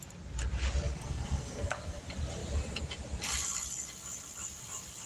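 A few light metallic clicks from hand tools working on fasteners under a car's hood, over a steady choppy low rumble. A hiss comes in a little after halfway and carries on.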